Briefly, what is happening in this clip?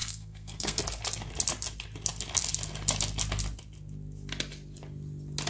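A plastic candy bag of M&M's crinkling and being torn open, preceded by a few clicks as the waffle iron's switch and lid are handled.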